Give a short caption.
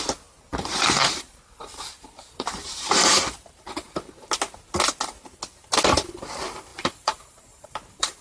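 A Boglin toy's cardboard box and packaging being handled and torn open: irregular crinkling, rustling and tearing with scattered sharp clicks.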